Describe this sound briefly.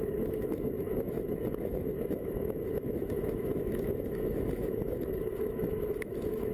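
Steady, loud wind rushing over an action camera's microphone on a bicycle descending at about 30–40 km/h, with a few faint ticks.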